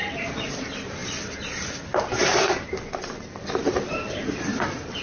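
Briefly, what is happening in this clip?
Hands squeezing and scooping crushed gym chalk powder, giving irregular soft crunching, rubbing bursts with a few sharp crackles.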